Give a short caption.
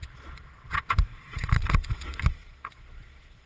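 Snowboard sliding through soft snow: a steady hiss of the board on the snow, broken by many sharp knocks and thumps as it rides over bumps.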